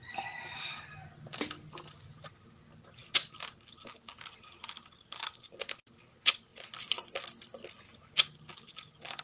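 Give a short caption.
Close-up crunching of uncooked rice grains being chewed, with many sharp, irregular cracks.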